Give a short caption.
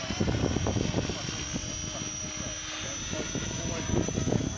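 Align T-Rex 550 electric RC helicopter in flight: a high motor-and-gear whine over the steady chop of the rotor blades. Its pitch and loudness sweep up and down as it manoeuvres.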